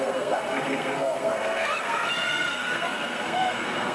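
Indistinct voices in an indoor skating arena on an old camcorder soundtrack, with one high, drawn-out shout about two seconds in.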